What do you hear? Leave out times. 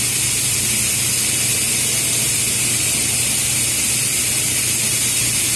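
Steady hiss of rushing air with a low hum underneath, in a sandblasting room where no blasting is being done.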